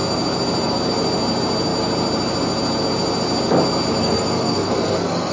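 Hoover SIX AAA160 Whisper 1600 washing machine spinning at a steady speed in an intermediate rinse spin, a constant run of drum and motor noise with a thin high whine. A single short knock about three and a half seconds in.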